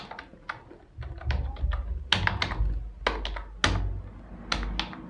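Computer keyboard typing: an uneven run of keystrokes, roughly three a second, as an email address is entered.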